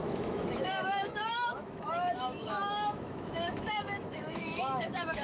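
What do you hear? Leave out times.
Steady engine and road noise inside a moving coach bus.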